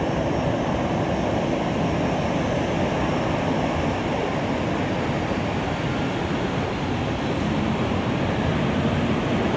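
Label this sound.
jet engine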